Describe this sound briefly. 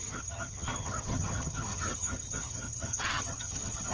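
Insects chirring outdoors in a steady high-pitched drone.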